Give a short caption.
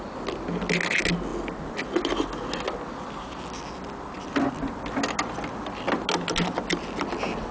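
Clicks and knocks of a sewing machine's plastic power plug and cord being handled and fitted at its electric motor.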